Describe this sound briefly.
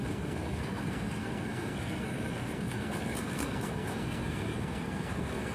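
Open-top gondola wagons of a long freight train rolling past at close range: a steady rumble with the wheels clicking rhythmically over the rail joints.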